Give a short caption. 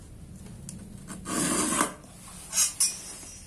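Steel ruler and steel try square clinking, tapping and sliding on a thin steel plate as it is measured and marked. Scattered sharp clicks.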